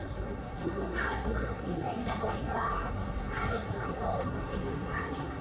대한민국 서울특별시 서초구 방배2동 - Family Meeting on a Holiday
Bangbae District, Family Meeting on a Holiday, children playing a traditional game